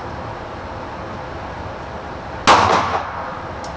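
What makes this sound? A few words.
pistol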